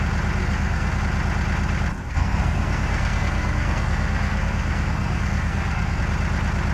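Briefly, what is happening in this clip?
Chevrolet 6.5-litre V8 turbo diesel idling steadily, still cold after a −3 °F start.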